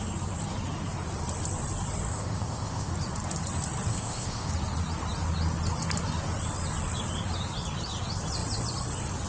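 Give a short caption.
Male cicadas singing.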